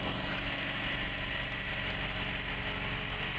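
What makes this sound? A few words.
outboard motor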